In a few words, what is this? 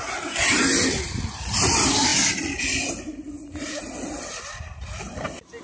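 voices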